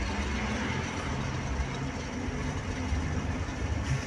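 Bus engine running steadily as the bus drives along, heard from inside the driver's cabin, with road noise.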